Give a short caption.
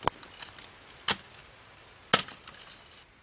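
Dry firewood being chopped and split into small pieces with a machete.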